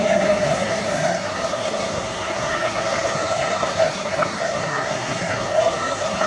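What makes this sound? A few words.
freight train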